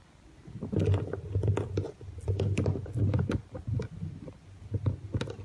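A run of sharp, irregular clicks and taps, starting about half a second in, as a tarantula strikes a feeder worm and scrambles on the plastic floor of its tub.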